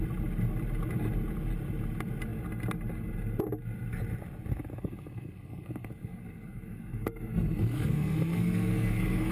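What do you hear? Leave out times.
Air Creation Tanarg ultralight trike's engine and propeller running steadily, heard close up from the seat.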